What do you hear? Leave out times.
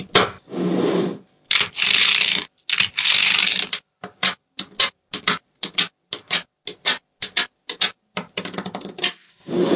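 Small neodymium magnet balls clicking as strips of them snap onto a slab of magnet balls, in quick irregular sharp clicks.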